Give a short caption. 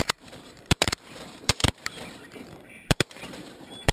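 A flock of wild ducks calling, with honking and quacking, over a quiet background.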